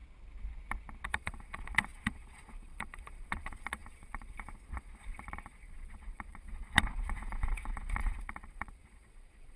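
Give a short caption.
Mountain bike rattling and clattering as it rides over a bumpy, leaf-strewn dirt trail, with dense irregular knocks and a constant low wind rumble on the mounted camera's microphone.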